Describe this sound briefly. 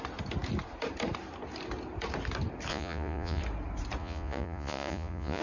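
Footsteps on wooden boardwalk decking.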